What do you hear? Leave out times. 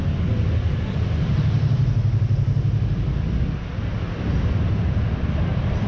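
Street traffic.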